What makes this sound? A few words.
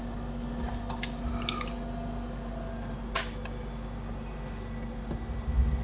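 room tone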